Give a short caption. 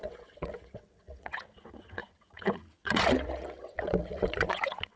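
Water splashing and churning around a GoPro held underwater in a swimming pool, muffled through its waterproof housing.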